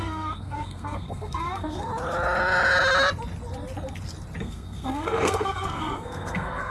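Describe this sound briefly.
Backyard chickens clucking and calling, with a few drawn-out calls.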